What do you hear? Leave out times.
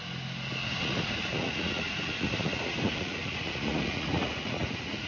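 Two trains passing close by in turn.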